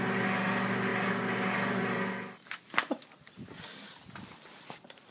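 Microwave oven running with a steady electrical hum while heating a lithium-ion battery pack. The hum cuts off abruptly about two seconds in, and a few faint clicks and knocks follow.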